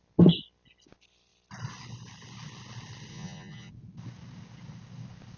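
Steady hiss and hum of an open call-in telephone line, just unmuted and waiting for the caller to speak. It follows a brief burst of garbled sound at the start and a short cut to dead silence.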